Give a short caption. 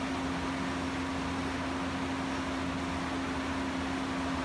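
Steady hum of running industrial machinery: one constant low tone over an even hiss, with no change in pitch or level.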